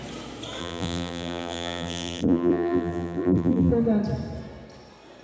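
Basketball bounced on a concrete court in a sharp, irregular run of bounces, then loud shouting voices from about two and a half seconds in.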